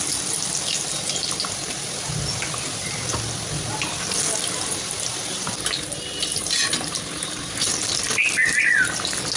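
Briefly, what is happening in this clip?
Batter-coated potato vadas deep-frying in hot oil: a steady sizzle with scattered crackles.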